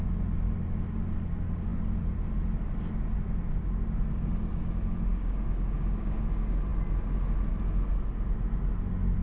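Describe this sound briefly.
Mazda3 Turbo's turbocharged four-cylinder engine and tyres heard from inside the cabin while driving: a steady low rumble.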